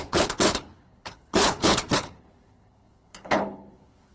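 Impact wrench hammering in short trigger bursts, snugging the lower shock-mount bolts of a motorhome's rear shock kit. There is a quick run of bursts at the start, another cluster about one and a half seconds in and a last short one around three and a half seconds in.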